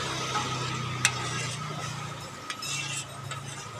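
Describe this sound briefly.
A perforated metal skimmer stirring hot frying oil in a large metal wok, with about five sharp metal clinks of the skimmer against the wok and a faint sizzle of the oil. A low hum runs underneath at times.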